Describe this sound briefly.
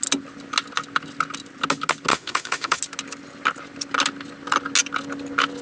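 Irregular sharp clicks and taps, some in quick clusters, as wooden soffit boards are pushed into place overhead. A faint steady low hum runs underneath.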